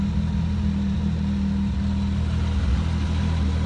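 Ski-Doo Renegade X 1200 4-TEC snowmobile's three-cylinder four-stroke engine running steadily at idle through its stock muffler.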